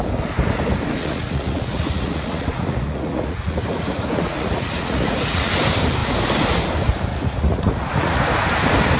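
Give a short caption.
Sea waves breaking and washing up a pebble beach.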